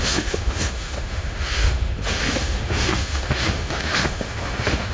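A brush sweeping snow off a tent's fabric vestibule, in repeated swishing strokes about two a second.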